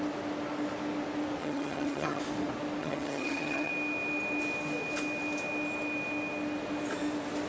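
Engine-block assembly line machinery running: a steady mechanical din with a constant low hum and a few light clicks. A thin high whine comes in midway and lasts about four seconds.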